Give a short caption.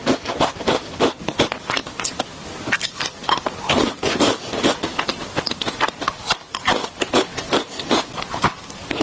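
Close-miked mouth sounds of chewing and crunching chocolate candies.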